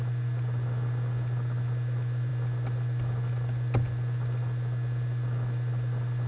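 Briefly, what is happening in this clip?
Steady low electrical hum, mains hum in the recording.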